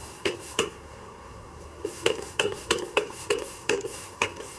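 Makeup setting spray being pumped rapidly at the face: a quick series of short spritzing clicks, about three or four a second. The clicks pause about half a second in, then resume.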